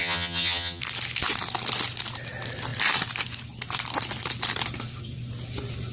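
Foil wrapper of a Pokémon trading-card booster pack being torn open and crinkled as the cards are pulled out. The crackling is loudest about three seconds in and dies down to light handling near the end.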